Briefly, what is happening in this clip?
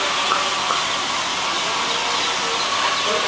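Dense, unbroken chorus of peeping from a large flock of day-old chicks, many high short cheeps overlapping, over a steady hiss.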